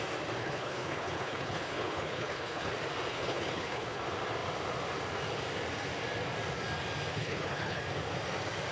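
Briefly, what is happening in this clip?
F-35B's jet engine and shaft-driven lift fan running at hover power: a loud, steady rush of jet noise with faint high whining tones in it.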